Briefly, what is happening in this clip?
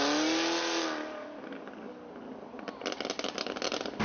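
High-performance sports cars, among them a Corvette and a Dodge Viper, accelerating hard away one after another. Each engine rises steeply in pitch, drops back at each upshift and climbs again, several pulls in a row.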